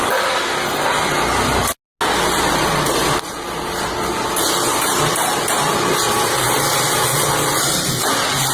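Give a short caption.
Hammering in a workshop.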